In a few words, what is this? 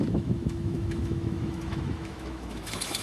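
crossing barrier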